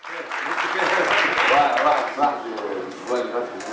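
A man speaking into a microphone over a burst of audience applause that fades out about halfway through.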